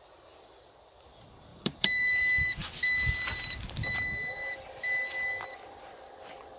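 Power liftgate of a 2022 Jeep Wagoneer: a button click, then its warning chime beeps four times at about one a second, and from about halfway the liftgate's electric motor whirs steadily.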